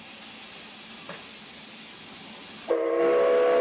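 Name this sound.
steam locomotive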